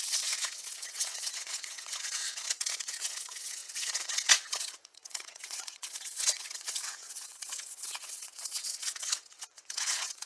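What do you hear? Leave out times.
A trading-card pack wrapper being torn open and crinkled by hand, in uneven bursts of tearing and rustling, with a couple of short sharp snaps.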